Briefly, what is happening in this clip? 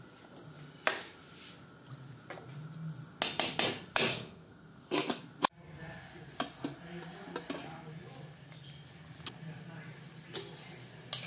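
Kitchen sounds at a stovetop pot: water splashing into the pot, with scattered sharp knocks and clinks of utensils against the pot.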